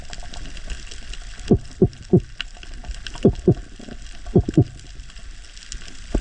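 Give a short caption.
Underwater sound on a coral reef.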